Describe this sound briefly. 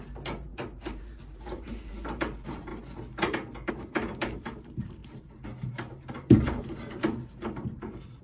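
Hands working on a spin dryer's parts: irregular rubbing, clicks and knocks.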